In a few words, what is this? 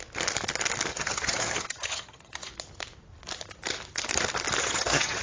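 plastic packaging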